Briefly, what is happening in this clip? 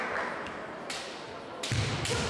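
Kendo exchange.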